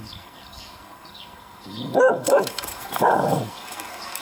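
Dalmatian barking: a couple of quick barks about one and a half seconds in, then another, longer one about a second later.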